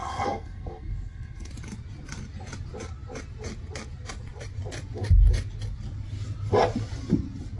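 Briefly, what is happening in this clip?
Small embroidery scissors snipping fabric, trimming the excess appliqué fabric close to the stitch line. The cuts come as a run of faint, irregular snips and clicks.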